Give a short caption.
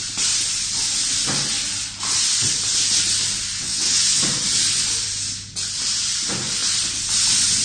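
Workshop of small pneumatic press machines.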